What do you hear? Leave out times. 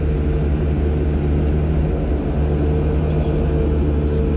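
Crawler bulldozer's diesel engine running steadily as the machine tracks across dirt.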